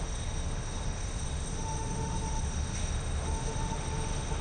Recorded w/ Sound Devices 633 and LOM Stereo USIs